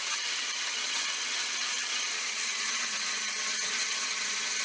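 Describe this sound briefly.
Countertop blender running steadily as it blends ice with coffee, milk and caramel syrup.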